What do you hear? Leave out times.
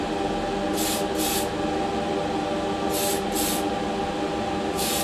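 Tamiya TS-50 Mica Blue aerosol spray can sprayed in dozens of short hissing bursts, often in quick pairs, with a steady low hum underneath.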